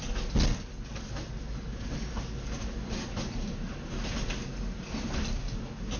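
Train running along the track, heard from inside: a steady low rumble of the wheels and running gear, with irregular clicks and knocks over the rails and one louder knock about half a second in.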